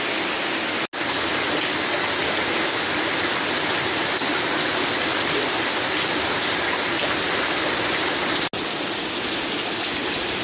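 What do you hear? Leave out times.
Steady rain falling on trees and leafy undergrowth, an even hiss.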